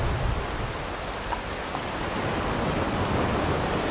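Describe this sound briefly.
Whitewater rapids rushing and churning around a raft in a steady, unbroken wash of water noise.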